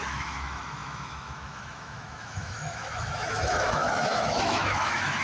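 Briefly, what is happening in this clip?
Road traffic passing close by on a paved road.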